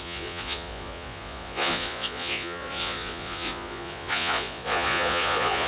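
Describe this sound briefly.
Water splashing and trickling as lettuce is rinsed in a woven basket in a shallow stream, over a steady high-pitched insect drone.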